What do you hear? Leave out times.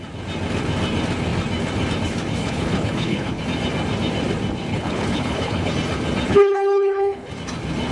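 GE U15C diesel-electric locomotive running under power, its engine and the wheels on the jointed rails making a steady din.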